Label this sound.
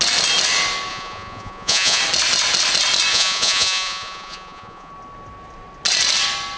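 airsoft gun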